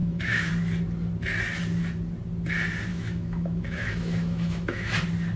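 Hairbrush strokes through dry-shampooed hair, a soft hissing brush about once a second, brushing out the powder residue. A steady low hum runs underneath, and there is a small click about four and a half seconds in.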